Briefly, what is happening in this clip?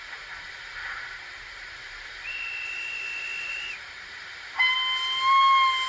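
Model steam locomotive's sound decoder playing steam sounds: a steady hiss with short puffs at irregular intervals.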